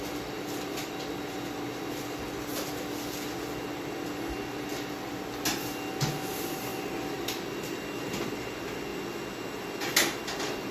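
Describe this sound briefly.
Steady machine hum of a quiet room with one faint steady tone in it, and a few soft clicks and knocks.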